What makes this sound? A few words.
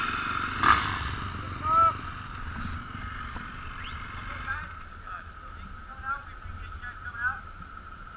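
motorcycle engine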